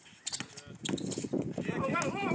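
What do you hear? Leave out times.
A basketball bouncing on an outdoor hard court as it is dribbled, in short irregular thuds.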